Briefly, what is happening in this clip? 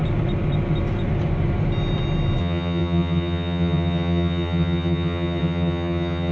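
Claas Axion 850 tractor's six-cylinder diesel engine running steadily, heard from inside the cab.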